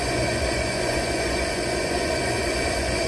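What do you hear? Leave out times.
Main burner of a vintage 1940s Preway P4521 two-burner camp stove running steadily under a pot of water, an even hiss of burning fuel.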